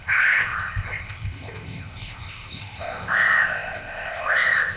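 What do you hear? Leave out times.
Crows cawing now and then, with a few softer bird calls between, over a faint outdoor background.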